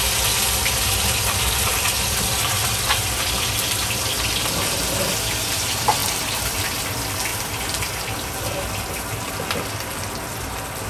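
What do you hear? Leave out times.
Whole crucian carp browning in hot oil in a carbon steel wok: a steady sizzle with a few sharp pops, slowly easing off a little.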